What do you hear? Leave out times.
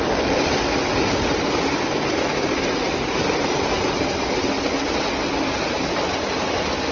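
Christ Genius Vitesse rollover car wash gantry at work: a loud, steady rush of spraying water and running machinery.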